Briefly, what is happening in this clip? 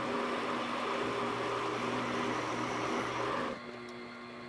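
Milling machine running with a boring head cutting the starter bore in an aluminium adapter plate: a steady motor hum under the hiss of the cut.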